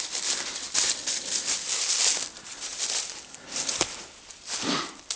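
Footsteps crunching and rustling through dry leaf litter and grass. The steps come irregularly, about one or two a second, with a single sharp snap about three and a half seconds in.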